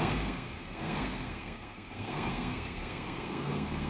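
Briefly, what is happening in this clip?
383 Chevrolet small-block V8 with a solid roller cam, running in a boat on its first startup.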